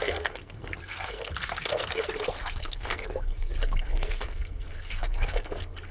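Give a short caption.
Water trickling and pouring, with a low rumble underneath.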